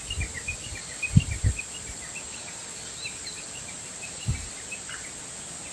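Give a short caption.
Small birds chirping and calling.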